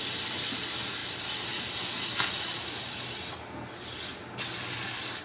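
Sandpaper held against a spinning wooden workpiece on a woodturning lathe: a steady hiss of sanding that drops away about three and a half seconds in, comes back for about a second, and stops just before the end.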